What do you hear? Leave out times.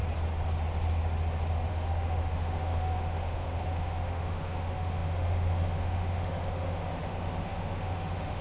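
Scania CN94UB OmniCity bus heard from inside the saloon while under way: its nine-litre five-cylinder diesel gives a steady deep drone, with a fainter whine above it, road noise and interior rattles.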